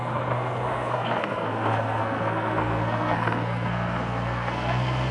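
Engine running steadily, a low drone that shifts slightly in pitch near the end, over a haze of outdoor noise.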